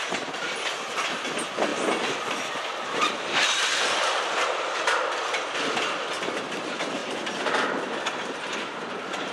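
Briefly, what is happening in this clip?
Railroad tank cars rolling past, their steel wheels clicking over the rail joints with a steady rolling noise.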